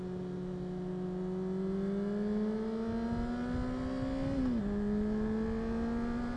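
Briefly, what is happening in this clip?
Sport motorcycle engine heard from the rider's helmet, over steady wind noise. Its note climbs slowly under throttle and drops abruptly at gear changes, several times over.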